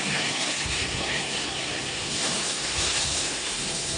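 Onions frying in hot oil in a kadai, a steady sizzling hiss.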